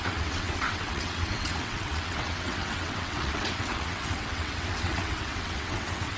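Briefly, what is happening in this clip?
Heavy rain falling steadily: a dense, even hiss with a low rumble underneath and scattered sharp drop ticks close by.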